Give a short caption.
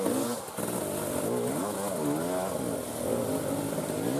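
Enduro motorcycle engines revving hard on and off the throttle, the pitch rising and falling quickly as the riders pick their way through rough, muddy trail.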